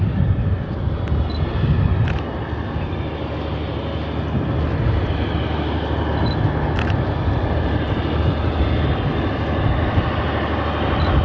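Diesel locomotive running steadily as it pushes a Soyuz rocket on its rail transporter-erector, a low rumble with a few faint clicks.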